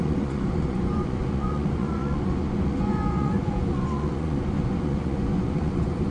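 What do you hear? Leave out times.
Airbus A320 cabin noise while taxiing: a steady low rumble from the engines at idle and the cabin air system, with a constant hum.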